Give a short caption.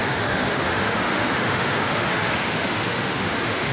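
Steady rush of creek water running fast over rocks and small rapids.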